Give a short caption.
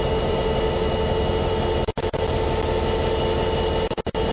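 EMD 12-710G3C-EC twelve-cylinder two-stroke diesel prime mover of an F59PHI passenger locomotive idling steadily. It gives a low engine rumble under several steady whining tones.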